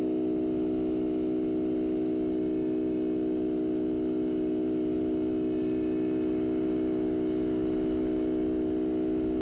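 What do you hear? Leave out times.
Small 50cc youth quad engine running at a steady, unchanging pitch, held at constant throttle.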